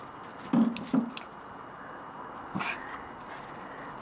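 Two sharp knocks about 0.4 s apart, about a second in, then a softer knock near three seconds: the tethered ball of a garden swingball set being struck and knocking about on its plastic pole.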